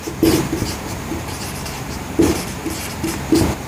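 Marker pen writing on a whiteboard: a run of short pen strokes, a few of them louder than the rest, as a word is written out.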